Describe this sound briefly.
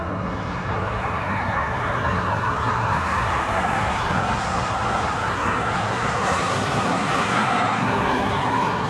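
Dassault Falcon 50 business jet's three Honeywell TFE731 turbofan engines at takeoff power through the takeoff roll and climb-out.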